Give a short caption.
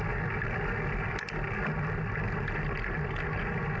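Steady wind and tyre rumble picked up by a bicycle-mounted action camera while riding on an asphalt road.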